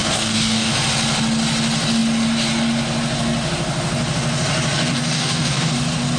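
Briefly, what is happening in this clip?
Freightliner Class 70 diesel locomotive working under heavy power as it hauls a train of container flat wagons away, its engine note climbing slowly and fading as it draws off, with the wagons rolling along the rails.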